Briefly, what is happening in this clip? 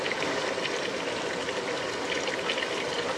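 Food sizzling in a pan, a steady crackling hiss.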